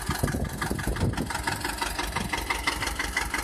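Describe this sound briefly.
Deutz 40 tractor's diesel engine idling steadily with an even, rapid run of firing beats.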